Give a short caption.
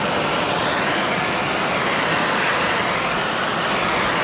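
Oxy-fuel cutting torch hissing steadily as its oxygen jet cuts into the cast steel pilot bit of a foundation-drilling auger, throwing sparks and slag.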